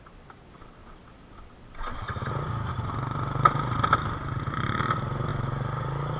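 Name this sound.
engine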